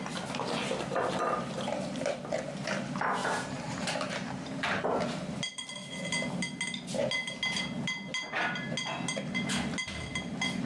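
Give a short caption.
Welsh Springer Spaniel eating from a ceramic dog bowl: irregular clinks and knocks of its teeth, muzzle and food against the bowl.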